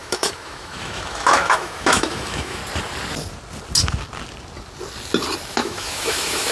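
Steel ladle scraping and knocking against a kadhai as ground spices are stirred into a frying onion-tomato masala, a few sharp clinks scattered over a sizzle. The sizzle grows louder over the last couple of seconds as the masala fries.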